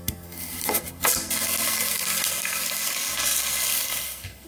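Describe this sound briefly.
A chef's knife chopping a carrot on a wooden board.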